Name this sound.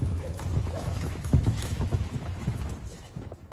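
hoofbeats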